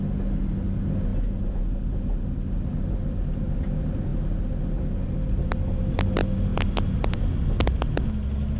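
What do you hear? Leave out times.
Inside the stripped cabin of a BMW E30 race car, its naturally aspirated M30 straight-six running at low speed, with a series of sharp clicks and knocks.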